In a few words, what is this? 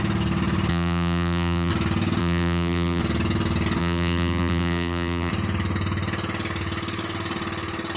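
boat engine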